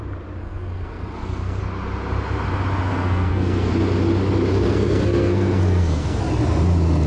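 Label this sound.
race car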